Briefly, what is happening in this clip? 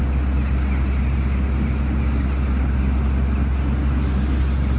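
Steady low drone of diesel construction machinery engines running, unbroken throughout.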